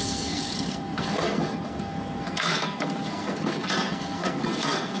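Short hiss of an aerosol can of Fluid Film sprayed onto a snowblower linkage joint. Then the metal linkage clicks and clacks as it is worked back and forth, about once or twice a second, to spread the lubricant.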